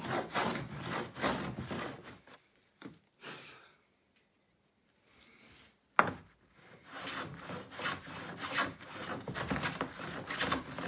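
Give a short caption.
Paramo edge plane cutting along a rebate in a softwood trim board: many short rasping strokes in quick succession.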